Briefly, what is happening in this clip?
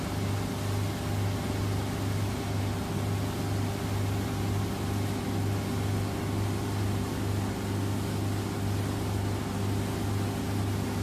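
Motorboat engine running at a steady cruising speed, a constant low drone, over the rushing noise of the hull and its wake on the water.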